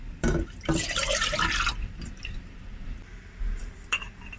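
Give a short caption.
Kitchen work at a stainless steel saucepan: two short rushes of something being poured into the pot, and scattered sharp clinks and taps of a spoon, tin and containers against metal.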